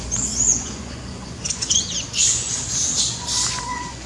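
Young macaque monkeys giving high-pitched squeals and screeches in several short bouts, the longest in the middle, with a lower, held call near the end.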